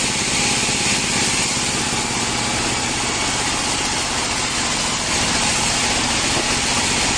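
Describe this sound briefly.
Engine-driven bandsaw mill running steadily while a merkus pine log is pushed through the blade and sawn.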